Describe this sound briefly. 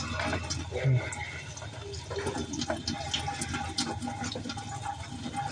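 Dishes being washed by hand at a kitchen sink: water running and splashing, with frequent short clinks of dishes and utensils.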